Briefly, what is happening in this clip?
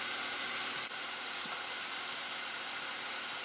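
Sliced beef sizzling in a frying pan: a steady frying hiss.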